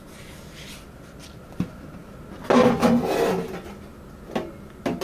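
A sheet of tin being picked up and handled: a short scraping rattle about three seconds in, with a few faint clicks before and after.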